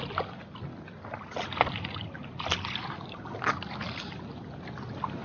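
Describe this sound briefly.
A hooked peacock bass thrashing at the water's surface in the shallows: a run of short, irregular splashes.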